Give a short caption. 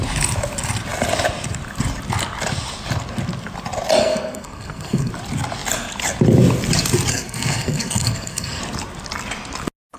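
Two golden retrievers chewing and gnawing food, with irregular wet smacks and crunches.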